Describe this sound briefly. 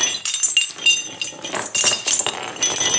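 Metal chains clinking and rattling in irregular bursts, with high ringing clinks.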